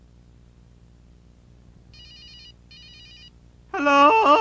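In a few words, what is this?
telephone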